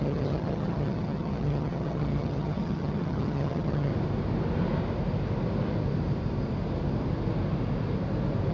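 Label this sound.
road traffic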